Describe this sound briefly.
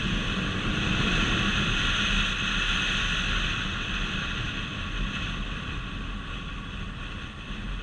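Motorcycle engine accelerating.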